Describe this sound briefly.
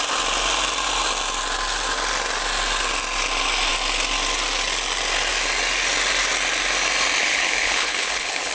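Electric hedge trimmer running steadily, its reciprocating blades cutting through thuja foliage as it is drawn along the tree.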